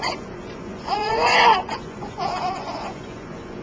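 Newborn baby crying in short wavering wails: a loud one about a second in, then a weaker one near the three-second mark.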